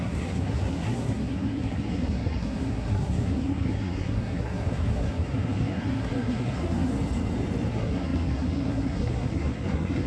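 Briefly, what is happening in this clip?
CSX intermodal freight train passing at close range: a steady rumble of wheels and cars on the rails.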